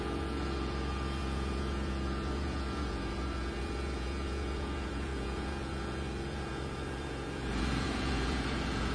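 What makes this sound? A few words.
tractor engine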